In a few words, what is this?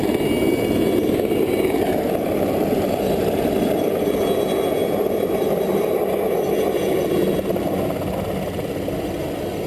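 engine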